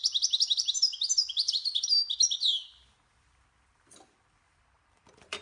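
European goldfinch singing a rapid, twittering run of quick high notes for about three seconds. Two short knocks follow, the second louder and near the end.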